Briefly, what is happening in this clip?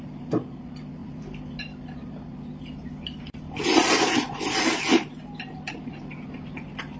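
A man slurping noodles from a bowl.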